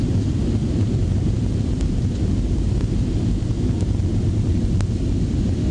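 Cabin noise inside an Avro RJ85 airliner on short final with flaps fully extended: a steady low rumble of airflow and its four turbofan engines.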